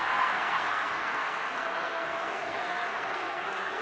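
Audience applauding, with crowd noise and scattered voices mixed in, a steady wash of sound that fades slowly.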